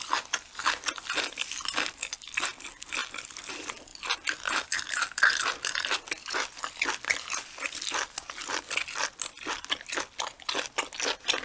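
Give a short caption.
Close-miked chewing of sea hare: a dense, irregular run of wet clicks and smacks as the meat is bitten and worked between the teeth.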